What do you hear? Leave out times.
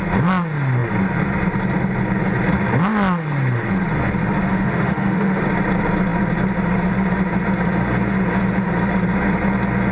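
Small sprint race car engine idling.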